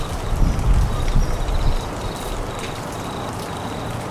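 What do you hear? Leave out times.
Steady heavy rain falling on trees, grass and floodwater.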